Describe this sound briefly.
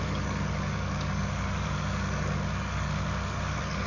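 Open-station John Deere tractor's engine running at a steady speed while driving.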